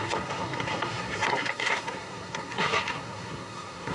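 Handling of a cardboard box and a hard plastic carrying case: scattered light knocks, clicks and rustles as the case is slid out of the box and set down on a table.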